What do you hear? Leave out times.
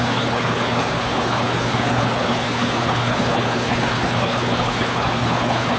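Steady hiss with a constant low electrical hum under it, unchanging throughout.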